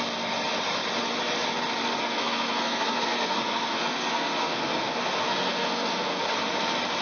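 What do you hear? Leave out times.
Caterpillar D6T track-type bulldozer and Caterpillar 352F excavator running steadily while the dozer pushes mud with its blade. Their diesel engines make a constant heavy drone with a steady high whine over it.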